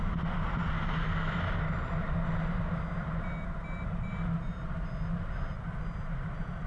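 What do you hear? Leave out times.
Paragliding variometer beeping in short repeated tones, the climb tone that signals rising air, over steady wind rushing on the microphone.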